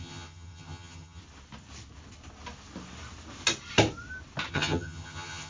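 Ski lift running with a low steady rumble. Two sharp clunks come about three seconds in, then a thin steady squeal for about two seconds, and another clunk near the end.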